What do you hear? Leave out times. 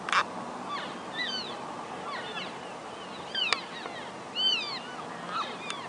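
Elk cows and calves calling to each other.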